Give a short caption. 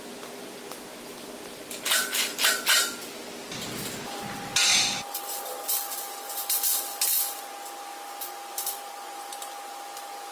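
Metalwork on a steel square-tube frame: irregular sharp metallic knocks and clanks, some in quick clusters, over a steady background tone that shifts abruptly several times.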